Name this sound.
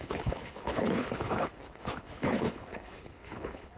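snow shovel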